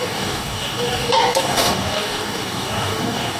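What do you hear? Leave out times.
Spaghetti being stirred into a pan of frying chicken and vegetables with a metal utensil. A steady low sizzle runs throughout.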